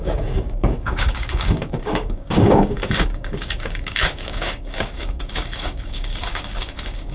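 Crinkling and rustling of a foil trading-card pack and its box as they are handled and the pack is opened: a run of quick, irregular crackles, louder about two and a half seconds in.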